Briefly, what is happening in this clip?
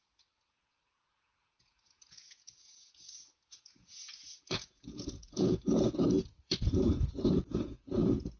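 Rubber brayer rolled back and forth over paper glued to a manila folder to press it flat.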